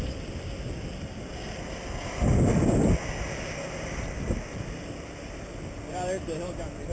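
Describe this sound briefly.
Wind buffeting the microphone of a camera on a moving bicycle, a low rumble throughout.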